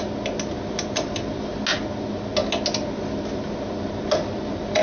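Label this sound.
hand tool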